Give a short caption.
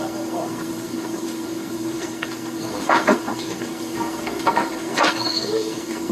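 Scattered clicks and knocks from LED flood lights and their hardware being handled and fitted onto an aluminium light bar.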